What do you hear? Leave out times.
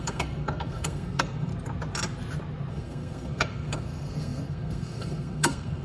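Scattered light metallic clicks and clinks of nuts being handled and started by hand on a motorcycle's exhaust mounting, over a steady low hum.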